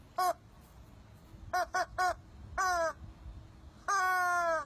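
Yellow rubber chicken squeezed repeatedly: six squawks. There is a short one, then three in quick succession about two seconds in, another just after, and a long drawn-out one near the end that sags slightly in pitch.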